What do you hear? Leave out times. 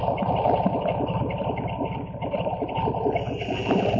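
Harley-Davidson V-twin engine running steadily as the motorcycle cruises.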